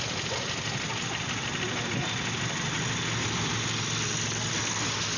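Road traffic running past, with a faint low engine hum under it. A vehicle grows louder over the last two seconds and then cuts off suddenly. A single knock sounds about halfway through.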